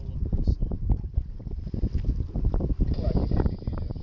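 Wind buffeting the microphone aboard a boat at sea, a gusty, uneven rumble.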